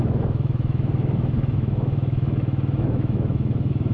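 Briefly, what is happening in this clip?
Motorcycle engine running steadily under way, with occasional short knocks.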